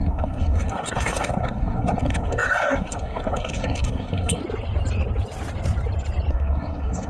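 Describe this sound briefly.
Chickens clucking in short bouts.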